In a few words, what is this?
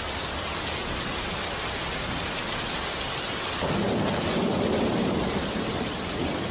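thunderstorm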